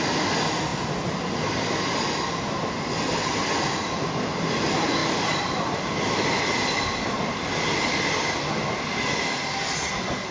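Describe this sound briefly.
Steel wheels of a string of 25T passenger coaches running past at speed.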